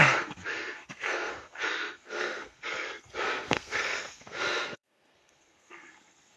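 Footsteps crunching in fresh snow, about two a second, after a short voiced breath at the start. About five seconds in, the sound cuts off abruptly to near silence.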